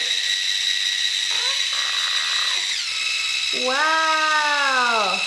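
Rechargeable electric spin scrubber running unloaded, its brush head spinning in the air: a steady high-pitched motor whine that shifts lower about two and a half seconds in.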